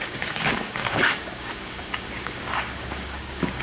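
Stretchy fabric saddle cover rustling as it is pulled off a saddle, in a few soft swishes.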